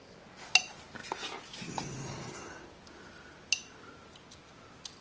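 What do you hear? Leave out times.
Carving knife cutting into a wooden figure: quiet scraping of the blade in the wood.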